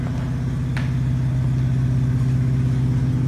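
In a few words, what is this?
machine hum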